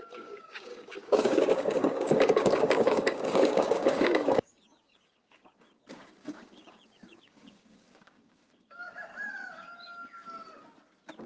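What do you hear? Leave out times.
Chickens calling.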